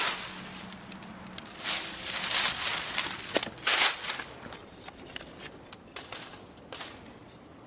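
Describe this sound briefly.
Sea surf washing onto a sandy beach, the noise jumping in level abruptly a couple of times.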